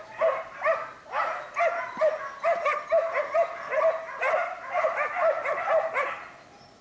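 Hunting dog baying a wild boar: a fast run of sharp, high-pitched barks about two a second. The barks thin out about six seconds in and start again near the end.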